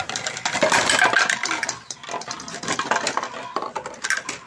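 A plastic carrier bag crinkling as it is tipped out, with plastic toys clattering and knocking onto the floor. The crackle is densest and loudest in the first two seconds, then thins to scattered knocks.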